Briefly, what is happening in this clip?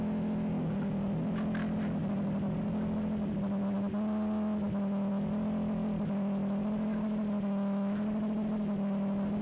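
A live noise-rock band dominated by a heavily distorted bass droning a riff that rocks back and forth between two close low notes. The sound is loud enough to overload the small camera microphone, so the other instruments come through faintly.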